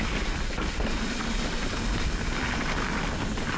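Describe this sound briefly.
Mountain bike riding fast down a dirt and gravel singletrack: steady rush of knobby tyres rolling over the dirt, mixed with wind on the mic and short rattles and knocks from the bike over bumps.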